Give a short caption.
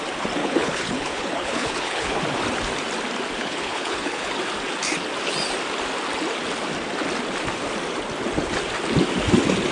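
Fast, shallow river current rushing over rocks in a riffle: a steady rush of water, with a few brief sharper knocks now and then.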